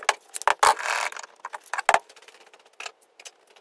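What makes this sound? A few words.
handling noise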